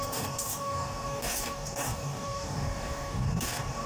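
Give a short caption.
Stick-welding electrode being struck against a steel grille frame: scattered sharp clicks and short pops.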